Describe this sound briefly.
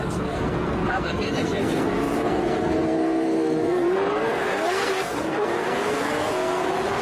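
A highly tuned sports car engine at full-throttle acceleration, heard from inside the cabin. Its pitch climbs slowly again and again as it pulls through the high gears, over steady wind and road noise.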